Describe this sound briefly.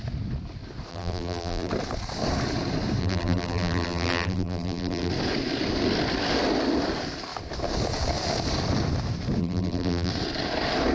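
Wind buffeting the microphone and a snowboard's edges scraping over hard, chopped-up snow.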